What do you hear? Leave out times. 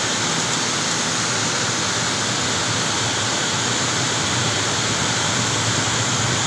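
Steady road noise inside a moving car.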